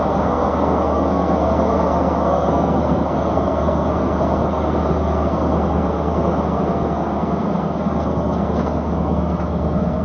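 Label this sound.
diesel locomotive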